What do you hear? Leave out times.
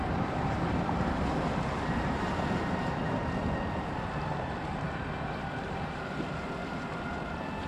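Steady outdoor rumble: a distant engine drone with wind on the microphone.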